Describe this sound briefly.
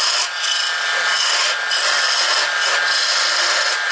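A hand turning tool scraping a spinning wooden cup blank on a wood lathe: a steady hissing scrape of the cut.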